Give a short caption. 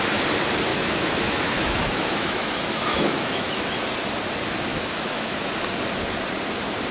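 Hurricane wind and rain as a steady, loud roar, with wind buffeting the microphone.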